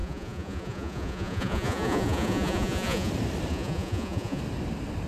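Ocean surf washing and breaking, with wind buffeting the microphone. The wash swells about one and a half seconds in, along with a brief knock.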